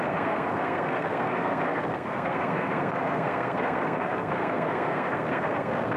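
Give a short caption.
A steady, loud rushing roar that goes on without pause and has no separate blasts or impacts.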